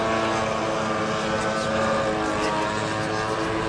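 Engine and propeller of a giant-scale aerobatic RC model plane in flight, a steady drone.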